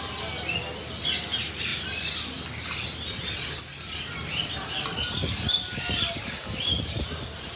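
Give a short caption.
A roomful of caged budgerigars and other small parrots chirping and chattering at once in a dense, unbroken din, with a few louder squawks.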